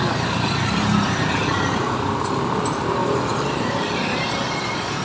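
Street traffic: motorcycles and other vehicles passing by in a steady background of road noise.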